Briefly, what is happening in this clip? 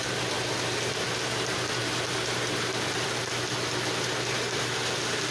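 Model train rolling past: a steady hiss and faint hum, with scattered faint ticks of the cars' wheels over the track.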